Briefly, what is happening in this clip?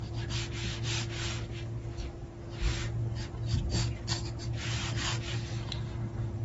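Pencil sketching lightly on paper: faint, short scratchy strokes repeating throughout as the rough guide shapes are drawn.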